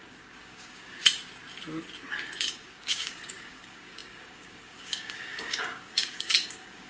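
Sharp clicks and light metallic taps from a small metal bracket and its clips being handled. The loudest click comes about a second in, followed by scattered quieter taps.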